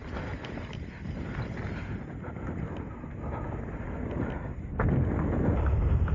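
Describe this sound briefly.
Trek Top Fuel 8 full-suspension mountain bike ridden fast down a dirt forest trail: knobby tyres rolling over the ground, chain and frame rattling over bumps, with wind buffeting the microphone.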